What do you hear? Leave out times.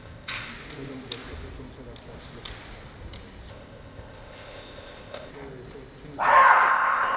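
Kendo match: bamboo shinai tapping and clacking against each other, with footwork on a wooden floor, as a scattering of sharp clicks.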